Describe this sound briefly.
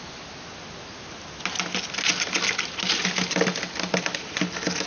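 Rapid scratching and scrabbling on the paper-lined floor of a wooden box as a hand reaches in among budgerigars and handles them.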